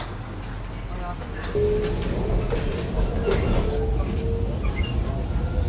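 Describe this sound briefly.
A Stockholm metro train at an open-air station, first with a steady high-pitched whine as it stands at the platform. After a cut comes the ride heard from inside the carriage: a steady low rumble with a faint motor whine.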